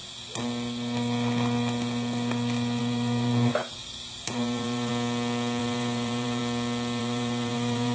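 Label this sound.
TIG welder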